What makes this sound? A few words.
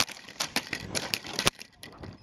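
quadcopter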